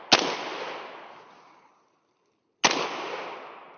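Two rifle shots from a semi-automatic AR-15, about two and a half seconds apart. Each is a sharp crack followed by an echo that fades over about a second and a half.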